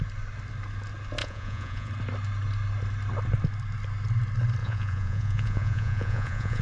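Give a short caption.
Underwater sound picked up by a diving camera: a steady low drone with scattered sharp clicks and crackles.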